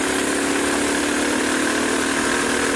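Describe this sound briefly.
Stage 2 Predator 212 single-cylinder engine in a small Chinese ATV running steadily at high revs, its pitch slowly climbing.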